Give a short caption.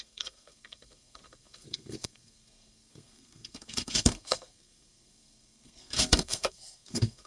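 Groups of quick, light taps from a small hammer striking a small metal block set on a wooden hand-plane body. There are several rapid strikes in each group, with pauses between the groups.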